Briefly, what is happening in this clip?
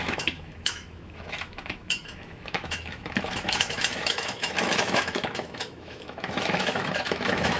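Small shijimi clams clattering and rattling against each other and a pot as they are tipped in, in several bursts of dense clicking.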